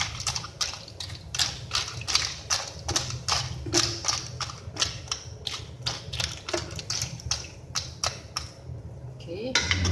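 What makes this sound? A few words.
clam shells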